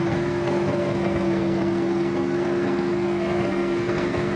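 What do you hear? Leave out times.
GAZ-66 truck's V8 petrol engine running hard under load as the truck crawls through deep snow.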